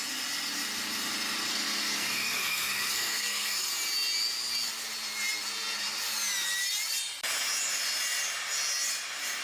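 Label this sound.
circular saw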